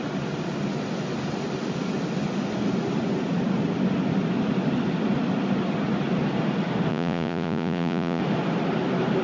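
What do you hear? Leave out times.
Automatic car wash spraying water over the car, heard from inside the cabin: a steady rushing hiss of spray on the roof and glass.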